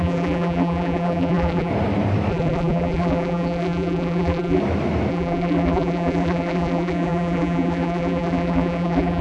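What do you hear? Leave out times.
MTR M-Train electric multiple unit running between stations, heard from inside the passenger car: a steady rumble of wheels and running gear with a constant low hum.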